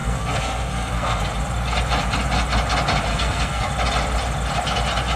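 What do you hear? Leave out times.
Diesel engines of several Caterpillar hydraulic excavators running steadily.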